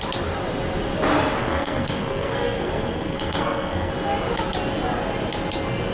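Computer mouse clicking: about five pairs of short, sharp press-and-release clicks spaced a second or so apart, over a faint steady high whine and hum.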